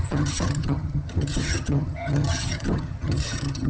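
Ratchet wrench cranking the threaded rod of a coil spring compressor, the pawl clicking in a burst on each return swing about once a second, with sharp knocks of metal on metal between strokes. The spring is being compressed.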